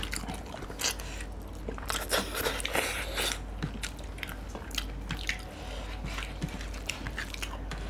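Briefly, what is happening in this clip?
Two people eating rice and fish curry with their hands: wet chewing, lip smacking and mixing of food, many short irregular clicks.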